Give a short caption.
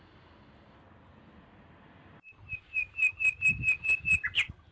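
A bird calling in quick runs of short, sharp chirps on one pitch.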